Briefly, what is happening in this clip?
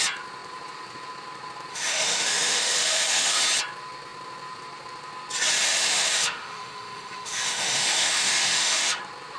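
Table saw with its blade set through a homemade wooden table, ripping wood as pieces are pushed through by hand.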